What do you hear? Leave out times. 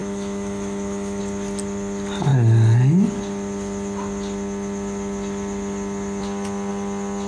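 Steady electrical mains hum with a stack of overtones.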